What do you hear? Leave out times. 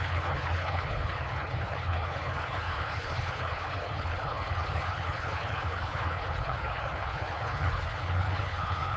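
Heavy diesel engines of bulldozers and dump trucks running steadily at earthmoving work.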